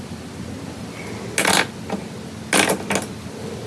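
Small hard objects clicking against each other: a quick double click about one and a half seconds in, then two more sharp clicks about a second later.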